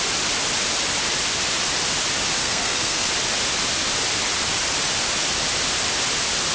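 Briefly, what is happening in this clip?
Loud, steady hiss like static or white noise, unchanging throughout, heaviest in the high range.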